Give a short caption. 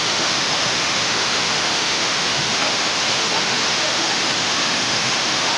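Stream water cascading down sloping rock slabs and between boulders: a steady, even rush with a bright hiss, unchanging throughout.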